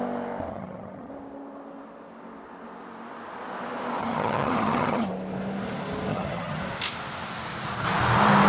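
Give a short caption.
Audi TT RS rally car's turbocharged five-cylinder engine under hard acceleration as the car passes close by several times.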